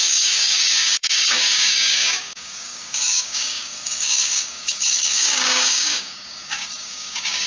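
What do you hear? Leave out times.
Skew chisel cutting a spinning wood spindle on a lathe, making a loud shaving hiss over the lathe's steady hum.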